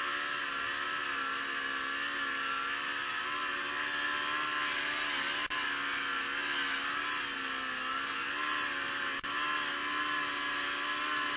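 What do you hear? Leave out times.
Yamaha Apex RTX snowmobile's four-stroke four-cylinder engine running under steady throttle while cruising through powder snow, its note holding level with small wavers.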